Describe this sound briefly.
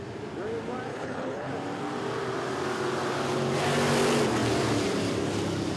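A pack of street stock dirt-track cars at racing speed, their V8 engines revving hard.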